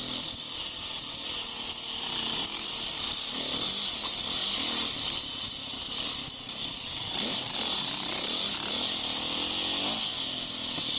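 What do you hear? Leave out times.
Off-road dirt bike engine running under load on a rough trail.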